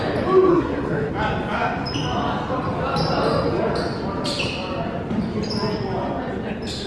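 Basketball gym hubbub: scattered voices of players and spectators echoing in the hall, with short high squeaks of sneakers on the hardwood court and a basketball bouncing.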